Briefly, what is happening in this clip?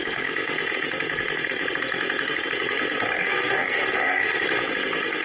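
Two-stroke grass trimmer engine being cold-started by pull cord: one short pull that does not catch.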